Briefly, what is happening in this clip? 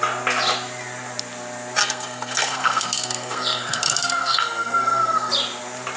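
Metal tongs and a metal scoop scraping and clinking as wood ash is raked out of a clay mud oven onto a stone slab.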